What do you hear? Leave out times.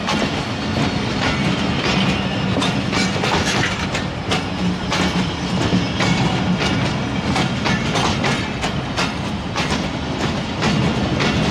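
Pakistan Railways passenger coaches rolling past as the train pulls out of a station. Their wheels clatter over the rail joints in an irregular clickety-clack over a steady rolling rumble.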